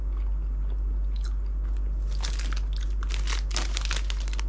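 Someone chewing food close to the microphone, with a run of crisp crunching and crackling from a little before the middle to near the end.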